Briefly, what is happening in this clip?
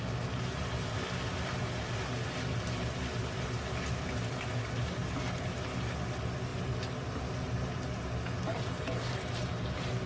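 Ground pork, onion and gochujang sauce sizzling in a nonstick frying pan while being stirred with a wooden spoon, with occasional light taps and scrapes of the spoon on the pan.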